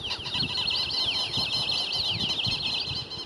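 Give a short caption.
Birds chirping and trilling, several calls overlapping.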